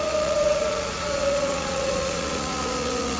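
Pulse motor's 24-pole magnet rotor spinning past its coils with a steady whine, the pitch sliding slowly down as the rotor slows under a hand pressed on top of it. A low electrical hum runs underneath.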